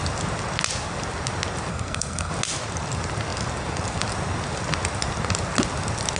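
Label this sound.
campfire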